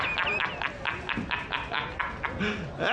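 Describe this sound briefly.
The J. Jonah Jameson laughing meme.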